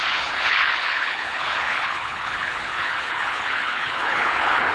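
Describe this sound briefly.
Boeing 737-800's CFM56-7B jet engines running as the airliner lands and rolls out on the runway: a loud, steady rush of jet noise with a faint high whine in it.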